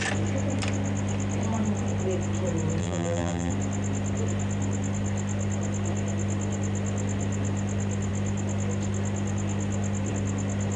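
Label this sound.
hot air station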